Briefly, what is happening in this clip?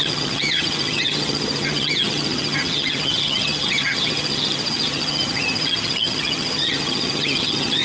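Bush ambience: many short bird chirps and calls scattered throughout, over a steady high-pitched buzz and a low background hum.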